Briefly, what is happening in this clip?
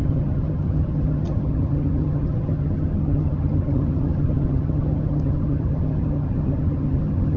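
Steady road and engine noise heard from inside a vehicle's cab while driving at highway speed.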